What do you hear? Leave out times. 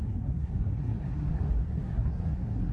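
Yamaha XT 600 single-cylinder four-stroke engine pulling away and revving up through the gears.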